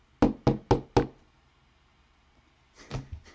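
A stack of trading cards knocked on a tabletop: four quick, sharp knocks about a quarter second apart, then a softer cluster of knocks about two and a half seconds in.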